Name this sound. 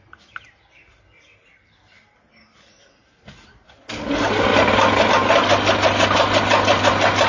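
chaff cutter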